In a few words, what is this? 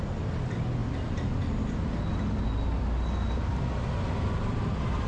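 road traffic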